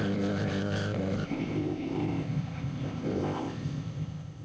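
Sport motorcycle engine held at steady high revs. About a second in, the revs drop and the engine sound fades as the bike moves off.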